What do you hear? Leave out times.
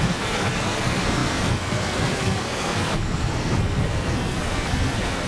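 Heavy rainstorm: a steady, dense hiss of pouring rain with a deep rumble underneath.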